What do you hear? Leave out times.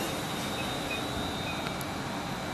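London Northwestern Railway Class 350 Desiro electric multiple unit running past, its traction motors giving a high whine over the rumble of the wheels on the rails, fading as it moves away.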